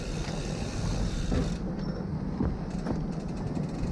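Bicycle freewheel ticking rapidly as the bike coasts over the trail, with two short knocks near the middle.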